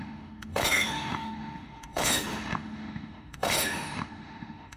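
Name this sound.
pistol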